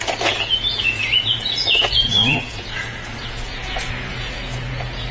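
A songbird singing one short phrase of high notes that step up and down, about half a second in. A few faint clicks come just before and during it, over a low steady hum.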